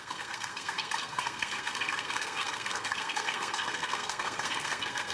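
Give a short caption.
Audience applauding.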